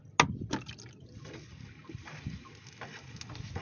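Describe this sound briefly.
Water sloshing and dripping as a wet fishing net is hauled by hand over the side of a small boat, with small knocks against the hull.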